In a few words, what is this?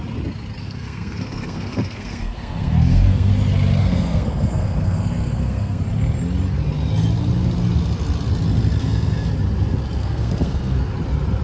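bus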